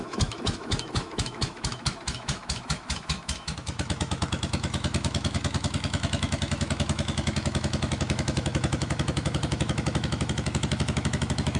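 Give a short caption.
Single-cylinder Detroit Diesel 1-71 two-stroke diesel running.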